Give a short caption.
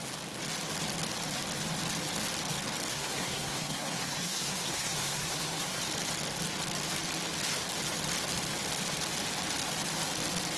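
Rain on a moving car and its tyres on the wet road, heard from inside the cabin as a steady hiss.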